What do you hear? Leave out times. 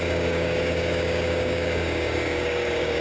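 Shopsmith 10ER headstock, belt-driven by a Leeson 3/4 HP DC motor, running without load as its speed is turned down from top speed.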